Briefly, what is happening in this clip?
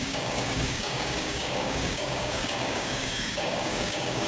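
Truck brake roller tester running: its electric geared motor and chain drive turn the grit-coated rollers with a steady, loud, hissing whir.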